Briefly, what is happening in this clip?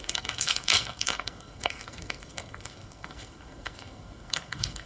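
Thin plastic foil packet crinkling and tearing as small fingers pick it open. It comes as sharp crackles in two spells.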